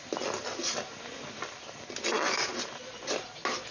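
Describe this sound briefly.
Metal spoon scraping and knocking against a kadai while stirring thick semolina pudding, in irregular strokes.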